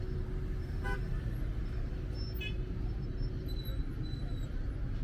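City street traffic: a steady low rumble of passing vehicles, with two short horn toots, one about half a second in and a higher-pitched one about two seconds in.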